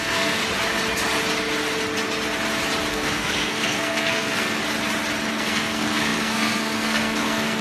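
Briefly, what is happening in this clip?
Automatic open-end horizontal baler and its feed conveyor running: a loud, steady machine din with a hum.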